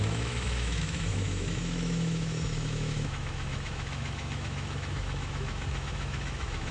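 Infiniti G35's V6 catching and running at a fast idle, then settling to a lower idle about three seconds in, with a rapid, steady internal knock throughout. This is the knock of a heavily damaged engine, which the owner puts down to worn bearings, and an engine-repair oil additive just added has not quieted it.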